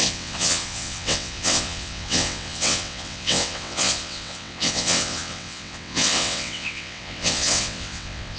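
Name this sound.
machete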